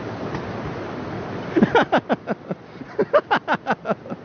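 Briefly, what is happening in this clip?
Steady rush of a rocky stream's white water.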